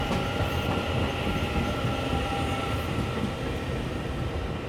Xingzhu St., East Dist., Hsinchu City - Train traveling through
Traffic sound, Train traveling through, Construction sound
Zoom H2n MS+XY